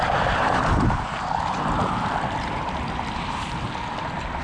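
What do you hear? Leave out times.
Wind buffeting the microphone, with water lapping against the rocks of the shoreline.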